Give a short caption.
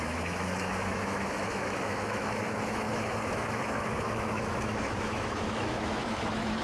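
Small creek trickling over rocks and fallen branches.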